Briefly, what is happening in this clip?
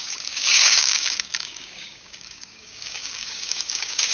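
Pond water splashing, sloshing and dripping as a wet cast net is gathered and hauled out by hand.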